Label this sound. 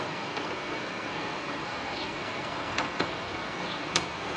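handling noise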